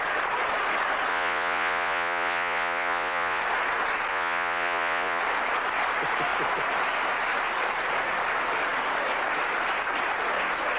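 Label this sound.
audience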